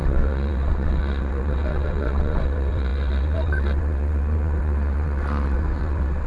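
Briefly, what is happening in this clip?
Car cabin noise while driving on a city street.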